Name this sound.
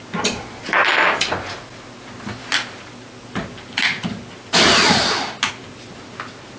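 cordless drill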